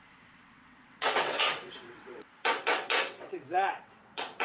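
Metal clanking and rattling in three short bouts, starting about a second in: hard metal pieces knocking together in a metal-working shop.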